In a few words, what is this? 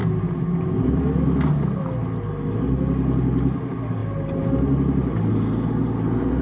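off-road vehicle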